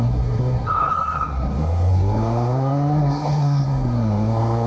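Hyundai Genesis Coupe's 2.0-litre turbocharged four-cylinder with a high-flow air filter, heard from inside the cabin, accelerating through the gears. The engine pitch climbs, dips at a gear change about a second in with a brief high whistle, climbs again and falls near four seconds with a hiss of turbo pressure being let off at the shift.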